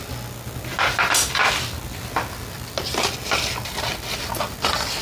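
Paper strips rustling and scraping as they are pressed against the oiled sides of a cake bowl: a string of short, irregular rustles with light knocks of the bowl, the loudest cluster about a second in.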